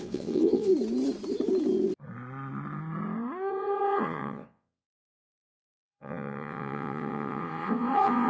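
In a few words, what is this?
pigeon, cow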